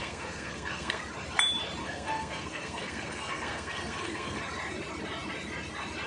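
Steel gears of an Eicher 485 tractor differential clinking as they are handled and the splined side gear is fitted over the spider gears: one sharp metallic clink with a short ring about one and a half seconds in, then only faint handling noise.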